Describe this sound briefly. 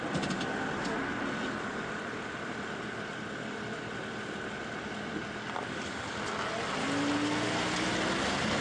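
A 1999 Acura RL driving on a neighborhood street.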